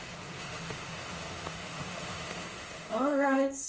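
Steady low hum and hiss of kitchen background noise, then a woman's short spoken sound about three seconds in that cuts off abruptly at the end.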